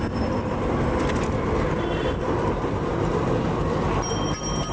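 Busy street traffic noise heard from a moving vehicle, dense and steady. A thin, high ringing tone comes in near the end.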